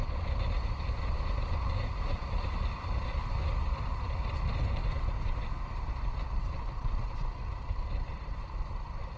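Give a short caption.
Motorcycle engine running steadily while riding, over a heavy low rumble.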